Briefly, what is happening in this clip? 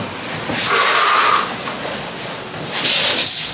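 A man breathing hard after a set of core exercises.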